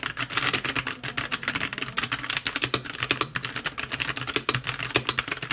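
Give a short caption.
Typing test on a Womier K98 mechanical keyboard with an all-acrylic case and stock Gateron Brown tactile switches: rapid continuous keystrokes, light-pitched and clacky for lack of sound-dampening material, with the stabilizers rattling.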